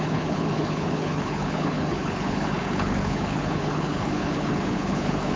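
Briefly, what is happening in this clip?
JCB 3DX backhoe loader's diesel engine running steadily while the backhoe arm works.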